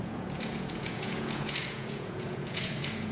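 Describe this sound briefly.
Moyu Aolong v2 3x3 speedcube being turned fast during a speedsolve.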